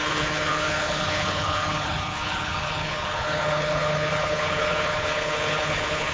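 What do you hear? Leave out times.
Small 3-volt toy DC motor spinning a plastic propeller on a Styrofoam boat.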